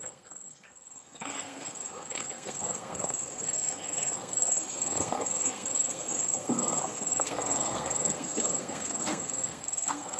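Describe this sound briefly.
Insects chirping.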